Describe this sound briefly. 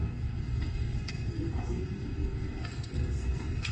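A few light clicks and knocks as a compression driver is handled and seated onto its horn.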